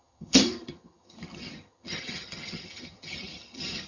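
A sharp metal clack about half a second in as a bicycle freewheel sprocket cluster is set down onto the rear hub. It is followed by a run of short, quieter scraping and rattling sounds as the cluster is turned by hand onto the hub threads.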